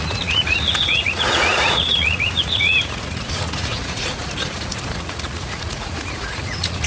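A small bird chirping a rapid string of short, high calls for about three seconds, with a brief breathy rush of noise about one and a half seconds in. Faint scattered ticks follow.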